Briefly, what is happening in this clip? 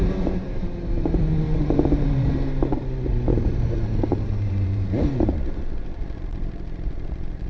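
A 2018 BMW S1000RR's inline-four engine rides at low town speed, its pitch rising and falling as the throttle is opened and eased.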